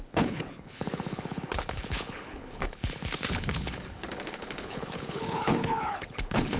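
Gunfire in a battle: rapid bursts of automatic fire mixed with single shots.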